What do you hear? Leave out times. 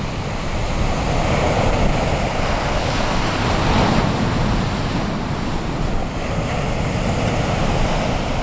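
Pacific Ocean surf breaking on the shore: a continuous rushing wash that swells and eases as waves come in, with a deep rumble underneath.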